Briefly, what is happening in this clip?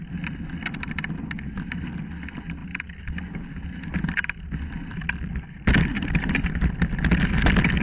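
Mountain bike descending a dirt trail: steady rumble of the tyres on dirt and rattling of the bike, with frequent sharp knocks over bumps.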